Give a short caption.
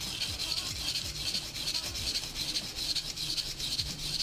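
A Nishida kurouchi petty knife's blade is stroked back and forth on a wet whetstone, making a steady gritty rasp as steel is ground away to remove a chip in the edge.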